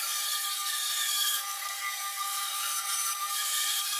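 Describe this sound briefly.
Bandsaw running with a steady whine, its blade cutting through a wooden joist; the cutting noise rises and falls as the board is fed and shifted.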